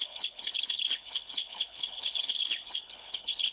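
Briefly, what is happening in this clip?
Ciblek alang-alang (prinia) singing vigorously.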